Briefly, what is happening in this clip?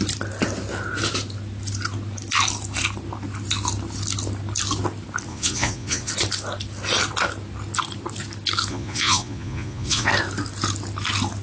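Hand kneading and mixing rice into meat curry on a steel plate.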